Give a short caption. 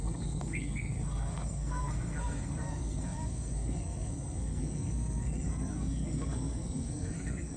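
Many short, squeaky animal calls, scattered and irregular, over a steady high insect drone and a low outdoor rumble.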